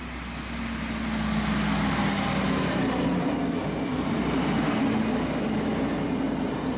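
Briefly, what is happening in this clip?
DB Class 641 diesel railcars on the line. One approaches and passes.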